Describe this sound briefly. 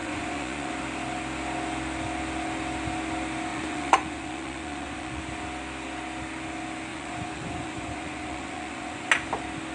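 Steady mechanical hum with a couple of level tones, like a kitchen fan or appliance. It is broken by a few sharp clinks.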